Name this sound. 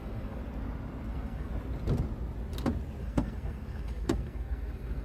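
knocks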